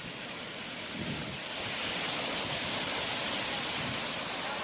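Ocean surf: a steady rush of waves with low rumbling surges. A wave swells into a louder, hissing wash about two seconds in.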